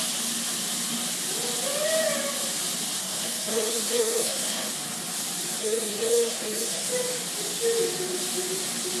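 A voice singing in short, drawn-out pitched notes, a rising-and-falling note about two seconds in and a row of notes stepping down in pitch near the end, over a steady hiss.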